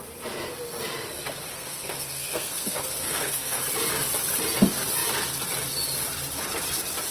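Replica Central Pacific 4-4-0 steam locomotive Leviathan moving slowly past, with a steady hiss of steam that grows louder as it draws nearer. A single sharp knock about four and a half seconds in is the loudest sound.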